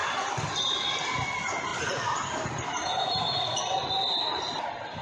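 Indoor volleyball being played, with several dull thuds of the ball being struck. Underneath is a steady hubbub of crowd chatter echoing in a large hall.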